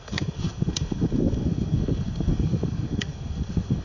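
Wind buffeting the microphone outdoors: an irregular low rumble, with a few faint clicks.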